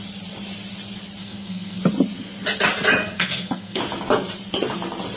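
Spoon clinking and scraping against a stainless steel kadai while stirring spices and turmeric in oil, in quick irregular strokes starting about one and a half seconds in. A steady low hum runs underneath.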